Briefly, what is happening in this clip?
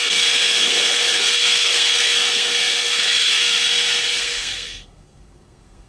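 Sandblasting cabinet in use: a steady hiss of air and abrasive grit from the blast nozzle striking a small rusty metal fitting, stripping the rust.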